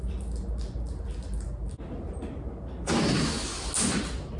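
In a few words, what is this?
balloon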